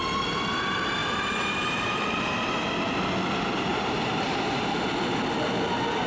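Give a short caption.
Nuremberg U-Bahn train pulling out of an underground station past the platform.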